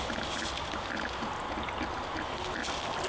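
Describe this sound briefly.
Water sloshing and splashing at the bank as a hooked carp is drawn over a landing net, with small knocks and clicks of tackle handling.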